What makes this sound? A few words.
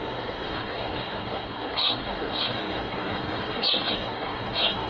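bird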